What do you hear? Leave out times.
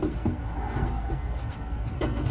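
A small metal-framed, glass-topped patio table being handled and turned upright on a wooden deck: a few scattered knocks and clunks.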